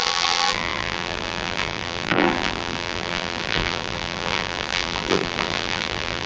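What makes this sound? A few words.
mower engine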